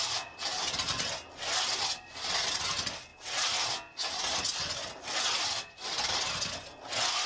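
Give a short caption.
A 4.5-foot Tuttle-tooth one-man crosscut saw cutting through a log by hand, in steady back-and-forth strokes. Each push and pull makes a rasp.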